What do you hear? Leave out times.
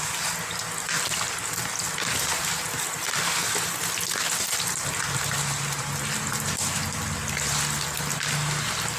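Hands kneading cut catfish pieces with chillies, ginger and turmeric water in a plastic bowl: irregular wet squelches, sloshes and clicks of the fish and spices being squeezed and turned over.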